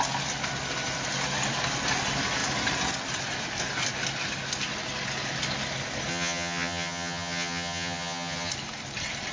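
New Holland T7 tractor running at working speed while pulling a rotary rake through cut grass, with scattered light clicks over its steady drone. Its low engine tone fades about two seconds in.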